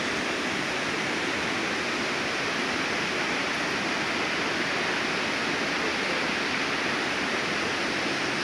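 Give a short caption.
Waterfall cascading down a rocky creek bed: a steady, unbroken rush of falling water.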